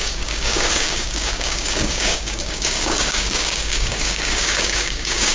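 Plastic courier mailer bag crinkling and crackling as it is handled and opened by hand, a continuous run of irregular sharp crackles.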